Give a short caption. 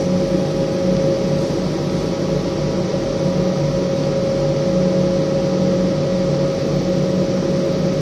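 Oral dissolving film strip machine running: its electric motors give a steady hum with a constant mid-pitched tone.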